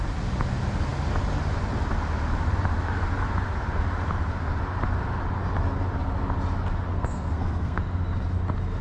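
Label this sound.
car horn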